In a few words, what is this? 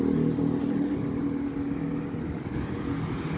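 vehicle engine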